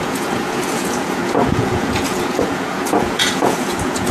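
Eating with the hands from steel plates: fingers mixing and squishing rice against the metal, with chewing and about five sharp clicks and smacks, about one and a half seconds in and again in the second half.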